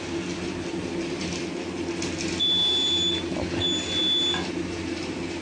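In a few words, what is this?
buzzer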